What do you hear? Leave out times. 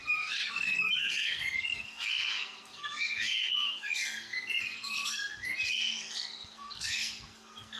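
Small parrots chirping in a continuous stream of short, high, quick calls, with a faint steady low hum beneath.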